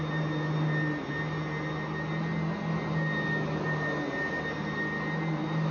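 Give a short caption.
Sanitaire vacuum cleaner running continuously while vacuuming carpet: a steady rush of air with a constant high whine, and a low motor hum that swells and eases as it is worked across the floor.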